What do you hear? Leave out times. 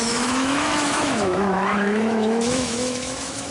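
Sports car engine revving.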